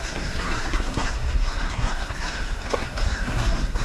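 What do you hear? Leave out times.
Mountain bike riding down a rocky trail, heard through a GoPro's microphone: a constant wind rumble with the tyres and frame rattling over rock in frequent sharp knocks.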